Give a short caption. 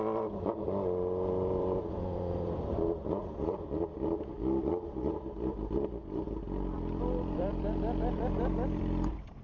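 Motorcycle engine running at road speed under heavy wind noise on a helmet camera, its pitch falling and rising as the rider changes speed.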